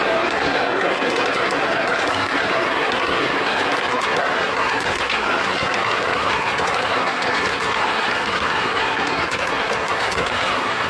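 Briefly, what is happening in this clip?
O gauge model train's auto rack cars rolling along the track: a steady rumble with scattered clicks at the rail joints, gradually getting quieter as the cars pass.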